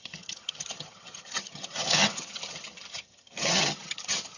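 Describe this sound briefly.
Rustling and scraping of a snow-covered canvas winter boat cover as it is pulled open and climbed over.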